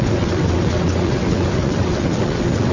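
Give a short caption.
2008 Heidelberg Speedmaster SM 74 four-colour sheetfed offset press running: a steady, dense mechanical noise with a low hum under it and a faint, fast ticking on top.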